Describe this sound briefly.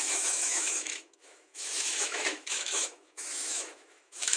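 Aerosol spray paint can spraying in a series of hissing bursts: a few quick spurts.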